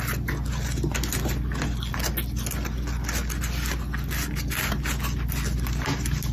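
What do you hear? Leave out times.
Two people chewing and biting pizza, quiet mouth sounds broken by scattered small clicks and knocks, over a low steady hum.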